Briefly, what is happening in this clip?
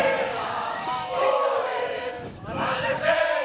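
A group of footballers and children shouting and chanting together in celebration, many voices at once in loud phrases with brief breaks between them.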